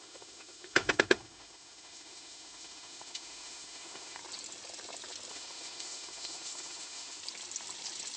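Flour-coated chicken pieces sizzling and crackling as they deep-fry in hot oil in a wok, the frying growing louder as more pieces go in. About half a second in, a quick run of sharp clicks.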